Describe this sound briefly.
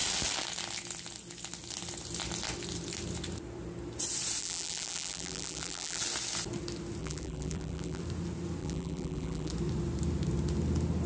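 Mustard-seed tempering crackling and sizzling in hot oil in an aluminium kadai.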